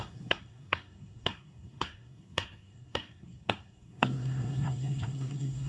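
A run of about ten sharp knocks, a little under two a second and slowly spacing out, then a steady low hum that starts about four seconds in.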